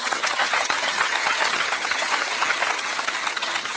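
Audience applauding: a full, steady round of clapping from a large crowd.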